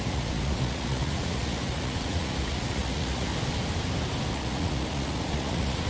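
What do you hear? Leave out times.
Urban park ambience: a steady, even rumble and hiss with no distinct events, heaviest in the low end.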